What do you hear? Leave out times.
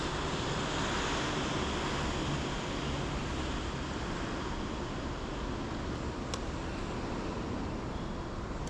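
Steady low rumble.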